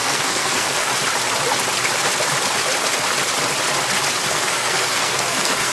stream runs through a high cascade, / run off from lake Anza
California, United States of America, 26 March 2010, 16:00